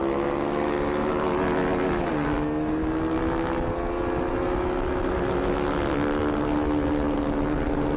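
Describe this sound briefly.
Bajaj Pulsar NS200's single-cylinder engine with an Akrapovic aftermarket exhaust running steadily while riding.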